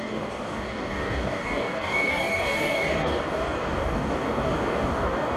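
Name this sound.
tram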